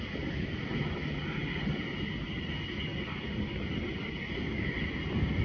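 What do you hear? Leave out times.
Jet airliner engines at taxi power.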